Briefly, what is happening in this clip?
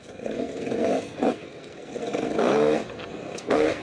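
Enduro dirt bike engine revving up and down, blipped on and off the throttle on a slow, rough singletrack, with a couple of sharp knocks of impacts early on.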